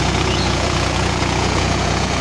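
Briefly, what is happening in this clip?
Massey Ferguson tractor's diesel engine running steadily as it drives through a flooded, muddy paddy field.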